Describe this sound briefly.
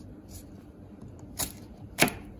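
Chef's knife slicing garlic cloves on a plastic cutting board.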